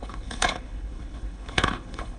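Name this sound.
makeup container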